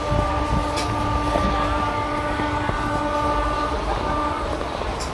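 A train horn sounds one long steady blast of about four and a half seconds over the constant low rumble of a train running on the track. A couple of sharp thuds follow near the end.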